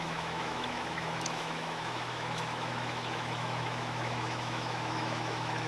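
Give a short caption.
Mountain trout stream running over a rocky riffle: a steady rush of water.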